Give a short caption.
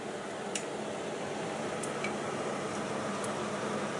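Battered pieces deep-frying in a pan of hot oil.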